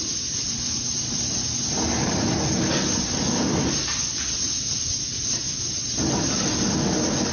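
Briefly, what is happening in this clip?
Steady high-pitched hiss.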